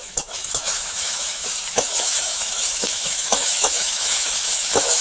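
Onion and spice masala sizzling in oil in a steel wok, with a metal spatula clinking and scraping against the pan as it is stirred, about six sharp clicks. The sizzle strengthens about half a second in.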